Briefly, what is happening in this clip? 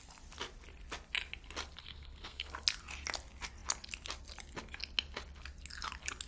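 Close-miked biting and chewing of a crunchy crocanche choux pastry with a crisp sugared crust: irregular crisp crunches throughout.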